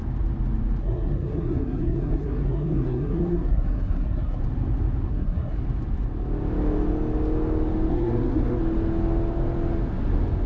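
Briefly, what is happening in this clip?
2016 Audi S6's twin-turbo V8, with APR downpipes and an AWE Touring exhaust, heard from inside the cabin at highway speed over steady tyre and road noise.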